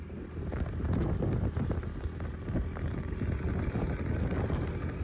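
Wind buffeting the microphone over the steady rumble of a vehicle moving along a road.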